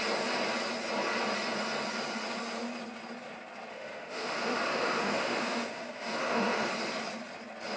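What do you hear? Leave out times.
Sieg SC3 mini lathe running while a facing tool cuts a cast iron workpiece.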